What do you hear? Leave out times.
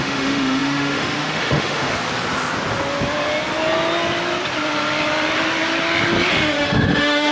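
Off-road competition race car's engine under hard acceleration, its pitch climbing and dropping as it changes gear and lifts off through the corners.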